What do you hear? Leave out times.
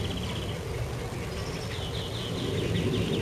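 Several songbirds singing, with chirps and fast trills, over a low steady rumble from a diesel railcar still some way off.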